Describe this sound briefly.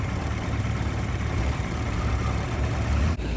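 Engine of an old military truck running hard under load as the bogged truck tries to drive through a muddy water crossing.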